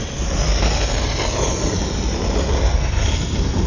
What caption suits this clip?
Sound effects > Objects / House appliances
Pencil stroke slow soft
Pencil scribbles/draws/writes/strokes slowly and softly.
draw, pencil, write